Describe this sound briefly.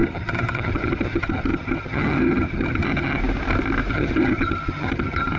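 Wind rushing and buffeting over a camera microphone on a hang glider in flight, loud and gusty with constantly shifting level.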